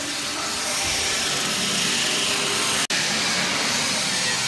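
Automatic preform box loader running as it tilts its stainless-steel tipping hopper: a steady machine whir and hiss. It cuts out for an instant about three seconds in.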